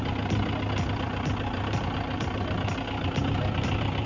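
Tractor's diesel engine running steadily as the tractor is driven along, a constant low drone with a faint regular ticking about twice a second.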